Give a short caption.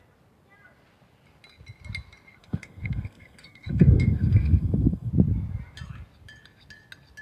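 A teaspoon stirring coffee in a ceramic mug, clinking quickly and repeatedly against the inside of the mug.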